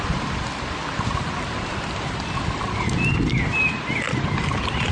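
Steady wind rushing on the microphone. In the second half, goats nibble treats from a hand, with a few sharp clicks and low handling bumps, and a few short high chirps about halfway through.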